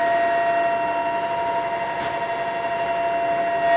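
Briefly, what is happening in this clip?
Smart lathe's spindle drive starting up.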